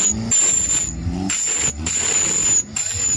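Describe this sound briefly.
Off-road tube-frame buggy's engine revving in repeated surges, rising and falling in pitch, as it pulls away on dirt with its wheels spinning.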